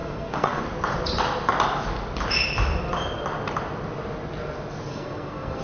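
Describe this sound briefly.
Table tennis rally.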